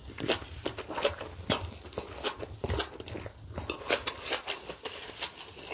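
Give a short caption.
Close-miked eating: chewing and biting of rice and kimchi stew with small wet mouth sounds and crunches.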